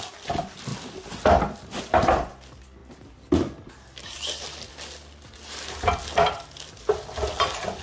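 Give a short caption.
Plastic wrapping rustling and crinkling as metal dumbbell-rack pieces are pulled from their cardboard box, broken by several sharp clanks as the pieces knock together and are set down.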